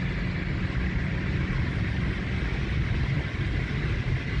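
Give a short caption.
Car engine and tyre/road noise heard from inside the cabin while driving on a highway.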